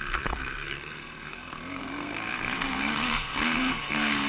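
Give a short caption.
KTM EXC-F 250 four-stroke single-cylinder dirt bike engine, heard from the rider's helmet camera, revving up and down over and over as the bike is ridden hard around a motocross track.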